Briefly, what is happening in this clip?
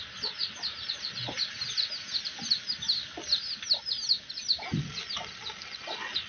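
Chickens clucking and chicks peeping in quick, dense chirps, over the sizzle of fish and okra frying in a metal kadai.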